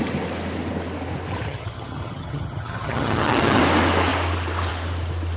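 Small sea waves breaking and washing up over a pebble beach, the wash swelling to its loudest about three and a half seconds in, over a steady low rumble.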